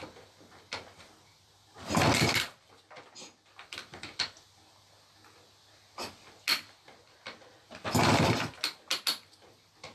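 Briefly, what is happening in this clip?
A freshly rebuilt 1986 KTM 250 MX two-stroke engine being kick-started: about twenty kickstarter strokes come at uneven intervals with pauses between them, each a short mechanical clunk as the engine turns over without catching.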